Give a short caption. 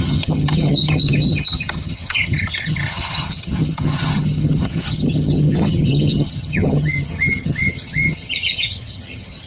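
Rural yard birdsong.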